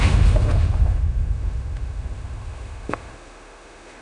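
A deep boom with a long rumbling fade, swelling in just before and dying away over about three seconds, with a sharp click a little after three seconds in.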